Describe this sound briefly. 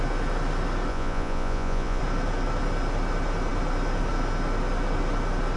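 Mercedes-Benz Citaro C2 city bus running steadily: an even engine and running drone with faint steady whining tones above it.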